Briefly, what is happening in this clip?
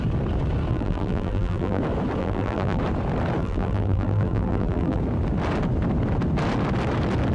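Wind buffeting the microphone over the steady low rumble of a ferry under way, its engine and the water around the hull.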